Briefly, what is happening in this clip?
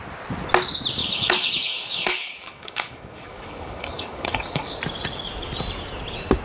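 Small hatchet striking and splitting a block of wood.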